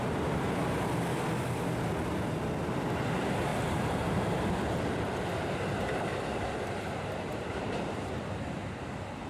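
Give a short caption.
JR Hokkaido North Rainbow Express, a KiHa 183 series diesel railcar set, pulling slowly out of the station and past on the platform track, its diesel engines running steadily under a rolling rumble of wheels on rail.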